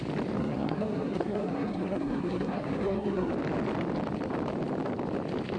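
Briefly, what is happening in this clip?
Loud, steady rush of wind on the microphone mixed with a bicycle's tyres rolling over a trail thick with dry fallen leaves.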